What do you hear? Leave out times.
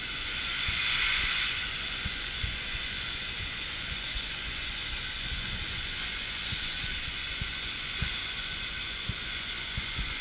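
Hypertherm Powermax 125 air plasma torch on a CNC gantry cutter cutting 5 mm steel plate: a steady, high hiss of the plasma arc.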